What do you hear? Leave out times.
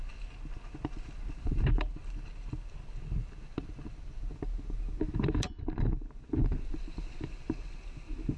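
Off-road 4x4 driving over a rutted, muddy forest track, heard from a camera mounted on the outside of the vehicle.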